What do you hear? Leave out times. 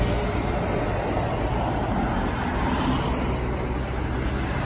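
Road traffic at a city intersection: cars and trucks passing and running steadily.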